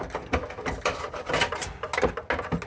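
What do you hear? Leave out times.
Putty knife scoring the sealant under the front rim of an old stainless-steel drop-in sink to cut it free of the countertop: a steady run of small scrapes and clicks.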